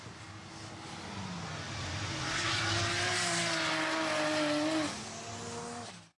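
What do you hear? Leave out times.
Car engines held at high revs while the rear tyres spin and squeal in burnouts, including the R33 Nissan Skyline smoking its tyres.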